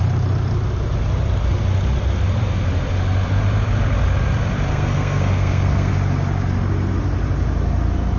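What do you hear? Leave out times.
Vintage tractor engines running as the tractors drive through a shallow ford.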